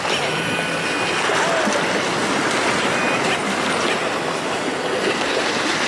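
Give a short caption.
Steady wash of calm, shallow sea water lapping around the shore, with light wind on the microphone.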